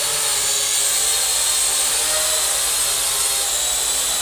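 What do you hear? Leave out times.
Small toy VTOL RC plane (Falcon) in hovering flight, its propellers and small electric motors giving a steady high whine that wavers up and down in pitch.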